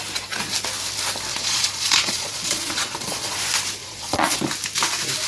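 Plastic bubble wrap and cardboard box flaps rustling and crinkling as a wrapped package is handled and lifted out of its box, with a few sharp clicks, the loudest about four and a half seconds in.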